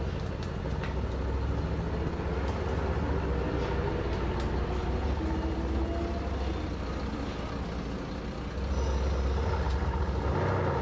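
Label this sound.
car engine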